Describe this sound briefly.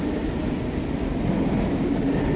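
SMRT Kawasaki C151 metro train pulling out along the platform: motor hum and wheels running on the rails.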